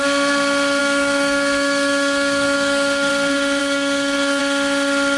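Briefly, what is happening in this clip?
FPV Model MC2204 2300kv brushless mini-quad motor spinning a 5x4 Gemfan propeller at steady half throttle on 3S: a steady motor whine and propeller hum.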